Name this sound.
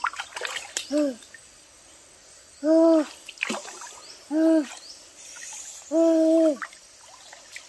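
hooting call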